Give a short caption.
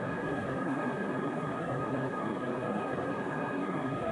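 Squirrel AS350B helicopter's turboshaft engine and rotor running steadily: a constant high whine over an even rushing noise.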